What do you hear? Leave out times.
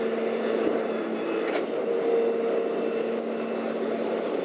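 Leach 2R-II rear-loader garbage truck running with a steady drone from its engine and hydraulics while a steel half-yard container of demolition waste is tipped into the hopper.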